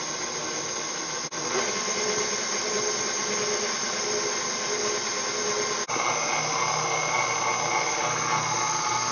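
KitchenAid Artisan stand mixer running steadily with its dough hook, kneading flour into bread dough. The motor gives a steady whine, with two very short breaks.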